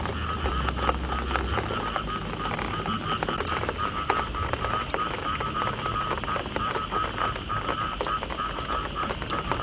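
Frogs calling steadily in a night chorus, a pulsing trill that runs on throughout, with scattered small ticks and splashes from the wet ground and puddles.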